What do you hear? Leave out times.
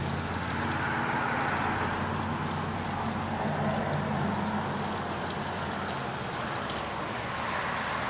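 Road traffic: vehicles passing, their noise swelling and fading a few times.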